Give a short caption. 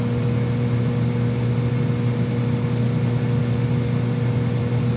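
Furnace fan motor running steadily, a continuous electrical hum under a rush of moving air.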